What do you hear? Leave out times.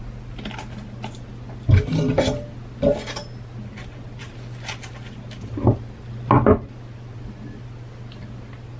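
Scattered clinks, taps and scrapes of kitchen utensils on cookware and a ceramic dish as food is plated: a spatula sliding a fried egg off a wok, chopsticks lifting fried shrimp out of an air fryer basket.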